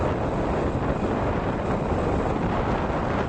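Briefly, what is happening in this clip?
Steady wind rushing over the microphone of a moving vehicle, mixed with the vehicle's engine and road noise.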